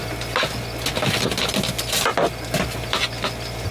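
A run of irregular light clicks and knocks as things are handled and shifted around inside a camper van during a hunt for a large flying bug, over a low steady hum.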